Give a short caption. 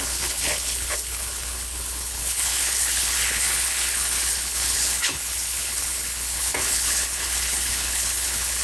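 Smashed beef patties and thin-sliced onions sizzling steadily on a hot cast iron griddle. A metal spatula scrapes and knocks against the iron a few times as the patties are flipped.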